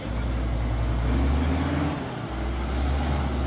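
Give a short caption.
Komatsu D85ESS-2 bulldozer's diesel engine running loudly.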